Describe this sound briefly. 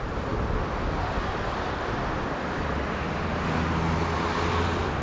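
Road traffic on a busy avenue: cars and motorcycles driving past in a continuous stream, their engine hum and tyre noise swelling and fading as vehicles go by.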